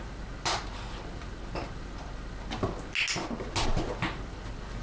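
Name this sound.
clicker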